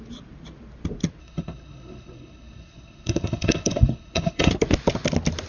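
Typing on a computer keyboard: a few scattered keystrokes, then a fast run of clicks through the last couple of seconds.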